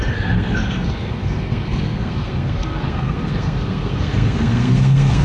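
Steady low rumble of distant traffic, swelling louder near the end as a vehicle passes, with a short faint high chirp about half a second in.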